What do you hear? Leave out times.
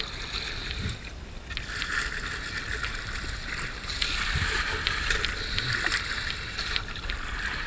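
Kayak paddling in a fast river channel: paddle blades splashing in and out of the water, with the rush of water along the hull and a few light clicks. The splashing swells and eases with the strokes.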